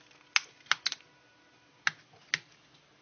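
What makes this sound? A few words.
phone case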